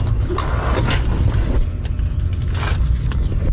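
Handling noise inside a heat pump's outdoor cabinet: a few short scrapes and rustles of hands, wiring and tools against sheet metal, over a steady low rumble.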